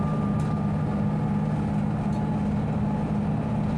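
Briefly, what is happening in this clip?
Mercedes-Benz Citaro G (O 530 G) articulated bus under way, its engine giving a steady low drone. Its ZF Ecomat automatic gearbox whines loudly over it.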